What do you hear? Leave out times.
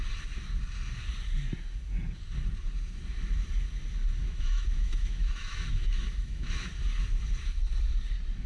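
Skis sliding and hissing on packed snow, the hiss swelling in repeated bursts as the skier turns, over steady low wind noise on the microphone from downhill speed.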